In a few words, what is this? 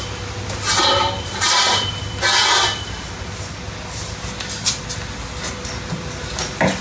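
breathing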